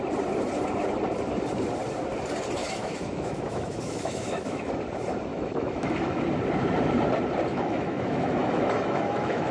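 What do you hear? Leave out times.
Steam train of BR Standard Class 4MT tank locomotive 80072 running steadily.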